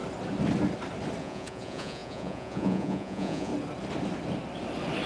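Articulated Scania N94UA Castrosua city bus under way, heard from the front of the passenger cabin: engine and road noise with a low hum that comes and goes.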